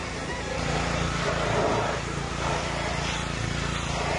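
Pressure washer running steadily, its jet hissing against a steel truck frame, the spray noise swelling and fading as the wand moves along the rail.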